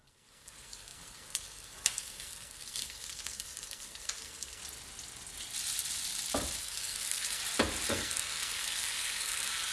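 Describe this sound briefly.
Spaghetti and shrimp sizzling in a nonstick frying pan while being tossed with chopsticks.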